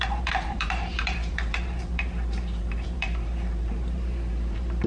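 A spoon clicking and scraping against a metal milk-frother jug while scooping cold foam onto a drink: a quick run of light clicks that thins out over the first three seconds, over a low steady hum. One loud knock comes about five seconds in.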